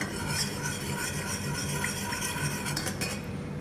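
A metal spoon stirring a thin liquid sauce in a stainless steel saucepan, clinking and scraping against the pan, easing off about three seconds in.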